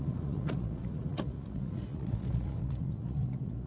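Steady low rumble of a car's engine and tyres on a wet, roughly surfaced road, heard inside the cabin, with a couple of sharp knocks about a second in.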